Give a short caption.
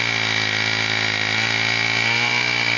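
Two-stroke chainsaw ripping lengthwise through a log, held at full throttle under load.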